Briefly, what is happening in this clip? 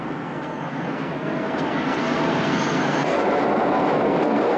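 Passing train: the rumble and rush of the wheels.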